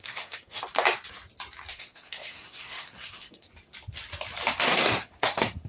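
Thin plastic wrapping around a rolled mattress crinkling and rustling in irregular bursts as hands pull and handle it, loudest a little past the middle.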